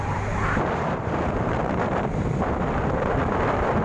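Wind buffeting the microphone on a vehicle moving at road speed: a loud, steady rushing noise with no distinct engine note.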